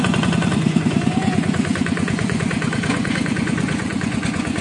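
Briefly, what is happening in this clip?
Two-wheel hand tractor's single-cylinder diesel engine running steadily as it plows a flooded rice paddy.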